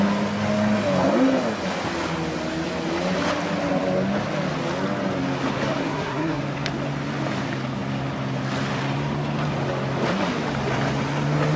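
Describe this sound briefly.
Stand-up jet ski engines running hard on open water.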